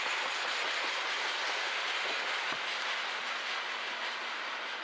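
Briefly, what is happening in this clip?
Loaded coke hopper cars of a freight train rolling past: the steady rumble and clatter of steel wheels on the rails.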